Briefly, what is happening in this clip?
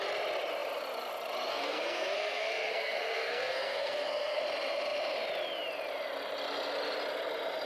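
Radio-controlled Volvo wheel loader model working its bucket, its motors and hydraulics whining up and down in pitch over and over against a steady mechanical hum.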